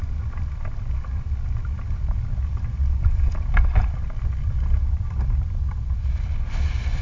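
Wind rumbling on the microphone and tyre and road noise from a tandem bicycle with a recumbent front seat rolling along a road, with a few light clicks about three and a half seconds in. A steady hiss joins suddenly about six and a half seconds in.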